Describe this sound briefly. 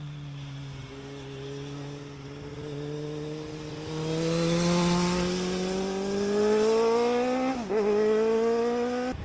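Motorcycle engines passing through a tight bend one after another, accelerating with rising pitch.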